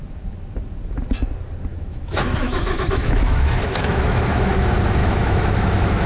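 Skip truck's diesel engine being started with the key: a short low crank, then it catches about two and a half seconds in, surges briefly and settles into a steady idle.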